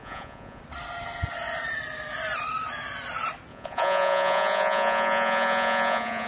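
Battery-powered handheld strapping tool tensioning a plastic strap around a bale: its motor whine drops in pitch as the strap pulls tight. Then comes a louder steady buzz for nearly three seconds as the tool friction-welds the strap, and it cuts off suddenly.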